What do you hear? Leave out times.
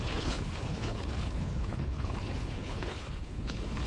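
Wind buffeting the microphone during a fast ski descent, a heavy low rumble.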